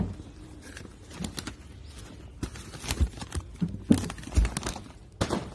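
Apples being handled and set into a wooden apple crate: scattered soft knocks and thuds against the wood, with paper crinkling and rustling between them.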